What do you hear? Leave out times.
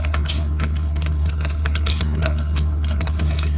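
Allen key clicking and scraping in the socket-head bolts of a propeller hub as the blade bolts are turned tight.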